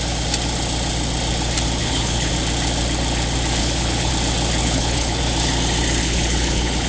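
An engine idling steadily, low and even.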